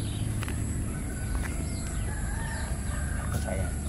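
A rooster crowing once, one long call of about two seconds, over a steady low rumble.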